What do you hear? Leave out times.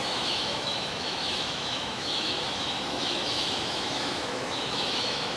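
Outdoor ambience.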